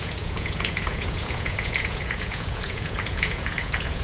Paderewski Dr, Buffalo, NY, USA - Abandoned Walkway at Buffalo Central Terminal - Dripping Rain & Distant Trains
Buffalo Central Terminal was an active station in Buffalo, New York from 1929 to 1979. Now abandoned, much of the building infrastructure remains and there is active railroad use nearby. This recording is with a H2N as rain falls through the holes in the ceiling of the abandoned walkway and a few trains rumble slowly by in the near distance. City sounds (cars, sirens) can be heard as well (and also a swooping seagull).
New York, United States of America, 18 May 2020